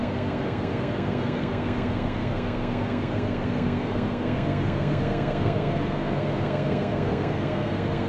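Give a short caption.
Steady machine hum and hiss of large fan or air-handling plant running in the hangar.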